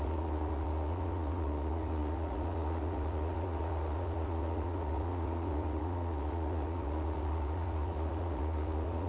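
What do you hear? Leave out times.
Go-fast powerboat's engines running steadily at speed: a constant drone with a heavy low rumble and several steady tones, mixed with the rush of hull and spray on the water.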